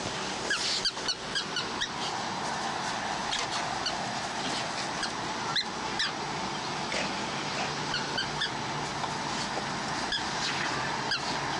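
A dog's squeaky toy squeaking in short, high-pitched squeaks, irregularly spaced and often two or three in quick succession as it is bitten, over a steady background noise.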